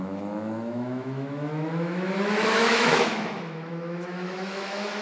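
Ford Sierra RS Cosworth's turbocharged four-cylinder engine accelerating hard past, its pitch rising for about three seconds. It is loudest as the car goes by, then holds a steadier note and fades away near the end.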